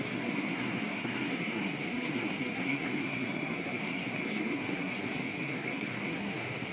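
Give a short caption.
Automatic car wash running: rotating cloth brushes and water spray over a vehicle, with the tunnel machinery making a steady rushing, whirring noise.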